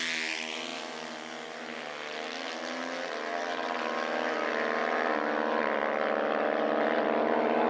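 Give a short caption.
Drag-racing ATV engines revving hard, the pitch climbing and falling in steps.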